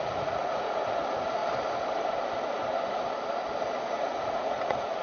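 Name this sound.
rapids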